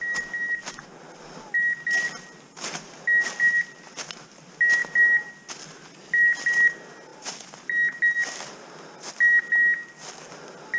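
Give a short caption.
A hunting dog's beeper collar.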